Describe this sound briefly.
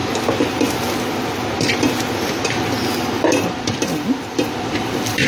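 Hands kneading soft bread-and-milk dough in a metal pot, with irregular knocks and scrapes of hand and dough against the pot's side.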